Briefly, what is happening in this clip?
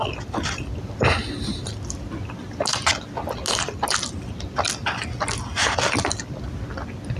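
A person chewing and biting food close to the microphone.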